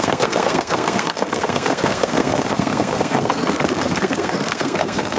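Hooves of several horses on a dirt track, a dense irregular clatter of hoof falls.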